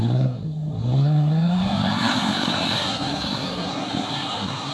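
Toyota FJ Cruiser's 4.0 V6 revving hard as it pulls away through deep snow, its tyres churning and spraying snow. The revs drop sharply about half a second in, then climb again and hold, fading as the truck moves off.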